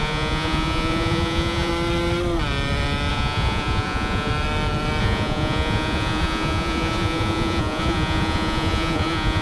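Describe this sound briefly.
Yamaha RXZ 135's two-stroke single-cylinder engine running through an expansion-chamber exhaust, accelerating hard through the gears.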